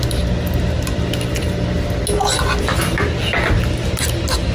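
Metal spoon mashing and stirring a baked feta and cherry-tomato sauce in a glass baking dish, giving a few light clicks and taps against the glass, starting about two seconds in.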